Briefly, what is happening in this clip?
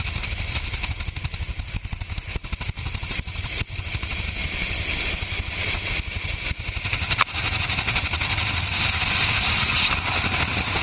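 Helicopter in flight, with the rotor and engine running loud and steady and air rushing past the open side.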